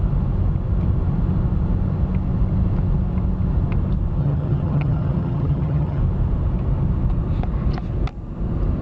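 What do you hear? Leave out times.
Car driving slowly in traffic, heard from inside the cabin: a steady low rumble.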